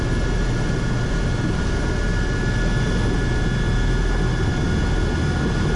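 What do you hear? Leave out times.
Helicopter turbine engine and main rotor running steadily, heard from inside the cabin, with a constant high whine over the rotor noise.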